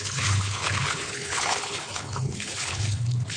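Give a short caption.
A dry sand-cement chunk crumbling in the hands, grit and powder trickling and pattering into a tub of water, with crackly crunching throughout.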